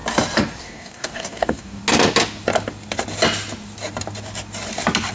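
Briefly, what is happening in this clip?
Irregular metallic clicks, knocks and scraping from a short-throw shifter assembly being worked by hand: the shift lever, its spring and the rubber bushing are pushed, rocked and pried to get the spring seated below the bushing.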